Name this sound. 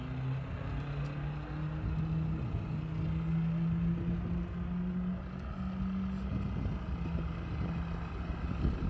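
car engine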